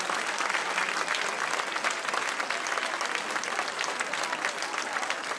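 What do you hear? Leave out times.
Large crowd applauding: dense, steady clapping that slowly fades.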